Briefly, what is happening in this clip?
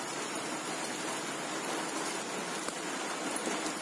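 Wood fire burning in an open hearth with fish roasting in the flames: a steady hiss with faint small crackles.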